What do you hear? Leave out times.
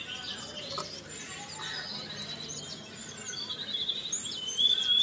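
Small birds chirping and trilling with many short, high calls.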